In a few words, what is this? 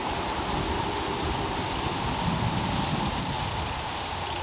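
wind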